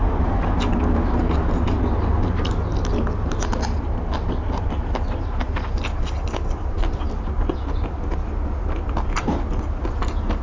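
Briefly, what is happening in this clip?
A person chewing food close to a lapel microphone, eating sticky rice and naem by hand. Wet mouth clicks and smacks come irregularly throughout.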